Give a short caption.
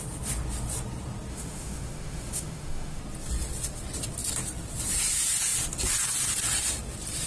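Thick cardboard pages of a folding accordion book sliding and rubbing against the surface beneath as a hand pulls the book along.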